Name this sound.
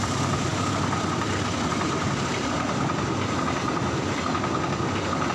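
train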